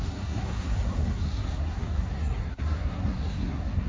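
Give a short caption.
Outdoor ambience at a calm lakeshore: a steady low rumble.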